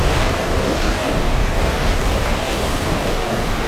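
Surf washing against the rocks of an inlet jetty, with wind buffeting the microphone as a rumble underneath.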